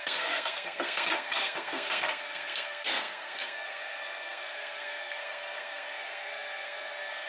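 Wire brush scrubbed in quick strokes over the weld beads on a steel plate, brushing off slag and scale, for about two seconds, with two short strokes after. For the rest only a steady hum is left.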